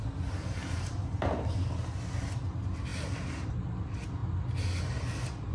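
A grooming brush rubbing through a cat's fur in repeated strokes, over a steady low rumble, with one sharp tap about a second in.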